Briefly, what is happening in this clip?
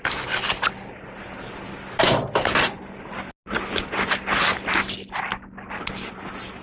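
Stick welding.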